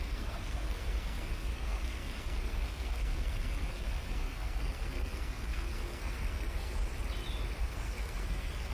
Wolfheze, Netherlands - Vallende Eikels
Acorns falling in the woods near Wolfheze. Stream, wind in trees, voices, motorway traffic in background